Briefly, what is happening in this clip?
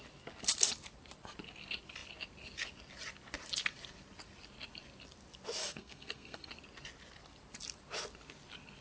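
Close-up chewing of a mouthful of cooked Mi Sedaap instant noodles.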